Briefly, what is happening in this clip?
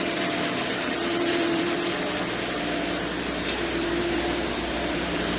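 Loud, steady din of running machinery in a ship's engine room, an even roar with a constant low hum.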